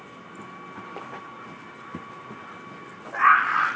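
A puppy close to the microphone gives a loud, breathy huff near the end, followed by a second, weaker one. Before that there are only faint ticks and rustles.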